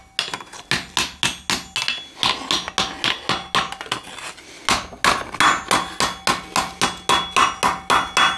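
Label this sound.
blacksmith hammer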